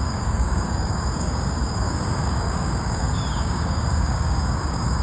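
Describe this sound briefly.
Steady high-pitched chorus of insects trilling without a break, over a steady low background rumble.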